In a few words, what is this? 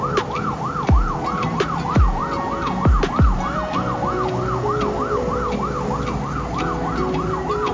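siren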